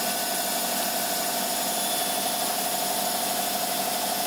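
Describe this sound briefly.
Samsung front-loading washing machine running a 1000 RPM rinse cycle without anti-vibration pads under it: a steady mechanical hum with a whine.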